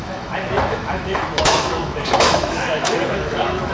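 Foosball table in play: three sharp clacks of the ball and plastic men being struck, the first about one and a half seconds in and two more over the next second and a half, over steady crowd chatter.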